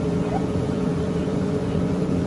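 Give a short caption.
Mercury outboard motor running steadily at speed, its drone mixed with the rush of wake water and wind on the microphone.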